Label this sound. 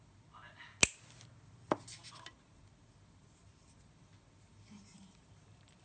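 nippers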